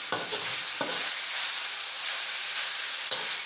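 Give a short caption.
Chopped pork sizzling steadily in a hot wok while a spatula stirs it, scraping and clacking against the pan in irregular runs of quick strokes.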